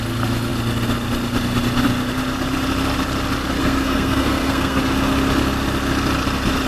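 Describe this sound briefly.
ATV engine running steadily while riding over a field, heard close from the machine the camera is mounted on.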